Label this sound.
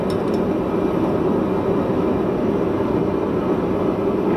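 hammer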